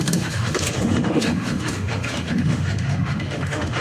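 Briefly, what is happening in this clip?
Suzuki outboard motor running steadily at low speed, with scattered small clicks and rattles from fishing hooks and line being handled.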